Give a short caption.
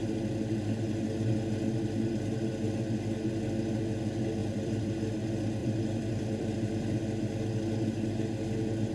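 1995 Ford Mustang SVT Cobra's 5.0-litre V8 idling steadily through headers, dual exhaust and Flowmaster mufflers.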